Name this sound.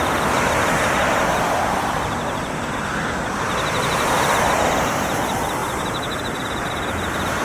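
road traffic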